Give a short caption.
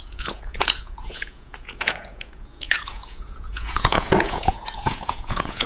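Dry lumps of china clay being bitten and chewed close to the microphone: a rapid, irregular run of sharp crunches and crackles.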